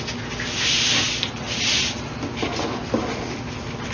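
Scissors cutting through a pattern piece and folded laminated cotton: two soft swishing cuts about a second apart, then a few faint clicks.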